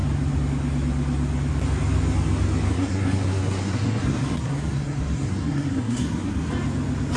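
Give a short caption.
1970 Dodge D-series pickup's 318 small-block V8 running steadily.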